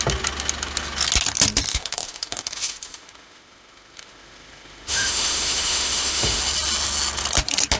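Plastic wind-up toy's clockwork mechanism ticking rapidly, then plastic cracking and snapping as a car tyre crushes it about a second in. After a short quiet pause, a second wind-up toy ticks and whirs, and is crunched under the tyre near the end.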